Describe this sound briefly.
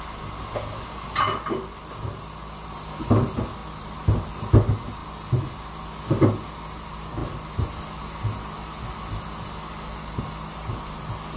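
Kitchen tap running into a sink while something is rinsed by hand, with scattered knocks and clinks against the sink.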